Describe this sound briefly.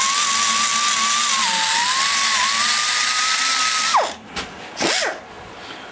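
Die grinder running a grinding stone against the valve seat edge of an aluminium Ford 2.0 cylinder head: a steady whine over hiss, its pitch wavering as the stone works the metal.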